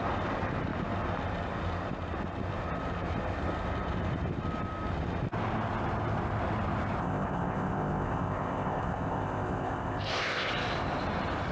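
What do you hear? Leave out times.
Diesel construction machinery running steadily with a low rumble.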